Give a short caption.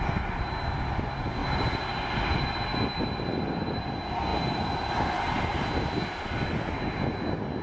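Boeing 767-300 freighter's twin General Electric CF6 turbofans running at low taxi power as the jet turns onto the runway: a steady high whine over a continuous rumble.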